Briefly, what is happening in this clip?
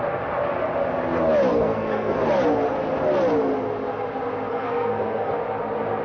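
NASCAR stock-car V8s running laps: a steady engine drone with a series of pass-bys.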